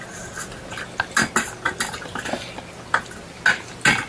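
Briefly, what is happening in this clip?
Scattered light clicks and taps.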